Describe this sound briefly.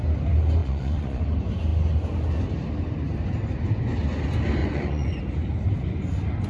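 Double-stack intermodal well cars loaded with containers rolling past close by: a steady, deep rumble of steel wheels on rail that runs without a break.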